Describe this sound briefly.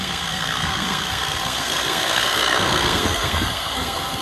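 Scale RC Bell 222 helicopter on electric Align T-Rex 700 mechanics flying, with a steady whine from its rotor and drivetrain.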